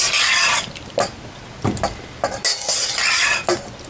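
A slotted spoon scraping along the inside of a stainless steel mixing bowl while scooping syrupy peach quarters, in two scrapes about two and a half seconds apart, with several sharp clicks and knocks of the utensil against the metal bowl and canning funnel between them.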